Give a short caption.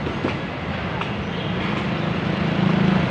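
Street traffic.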